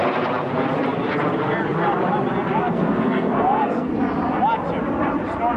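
Two early jets, a T-33 Shooting Star and an F-86 Sabre, flying overhead in close formation, their turbojet engines making a loud, steady rushing noise.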